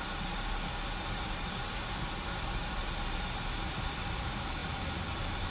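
Steady road noise inside a vehicle on a rain-soaked highway: a low engine and road rumble under an even hiss of tyres on the wet surface.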